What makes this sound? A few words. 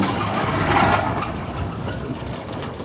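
hiss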